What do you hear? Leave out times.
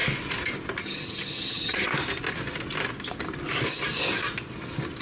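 Irregular clicks and knocks from the parts of a Samsung ML-1210 laser printer being handled and fitted into place during reassembly, a few of them louder than the rest.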